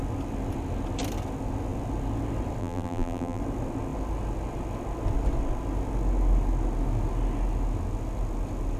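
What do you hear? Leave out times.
Steady road and engine rumble of a Mercedes-Benz car driving at about 50 km/h, heard from inside the cabin.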